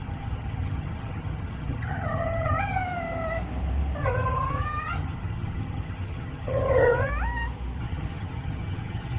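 A Minuet (Napoleon) cat giving four soft meows, each about a second long with the pitch gliding and rising at the end, spaced one to two seconds apart. A low rumble runs underneath and swells between the last two meows.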